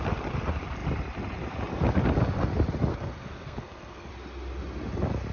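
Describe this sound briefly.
1962 John Deere 4010's six-cylinder diesel engine running.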